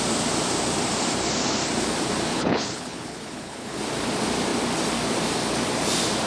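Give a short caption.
Steady loud rushing machinery noise with a low hum underneath.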